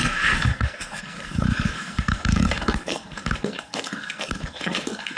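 A Doberman licking and smacking her lips at cake smeared on her nose: irregular wet clicks, with a few soft low thumps in the first half.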